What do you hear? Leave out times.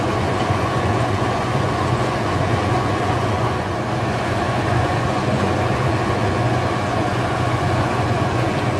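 A steady rushing hum with a few constant tones running under everything, with three faint short clinks of a metal ladle against the pot spread through it.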